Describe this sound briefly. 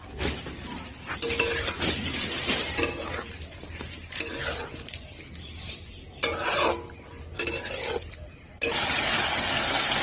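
A spoon stirs and scrapes mutton and spices in an iron kadai.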